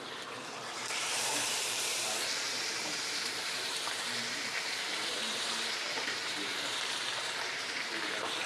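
Pork belly chunks being dropped into hot oil in a wok, sizzling. The sizzle jumps louder about a second in as more pieces hit the oil, then holds steady with a few small pops.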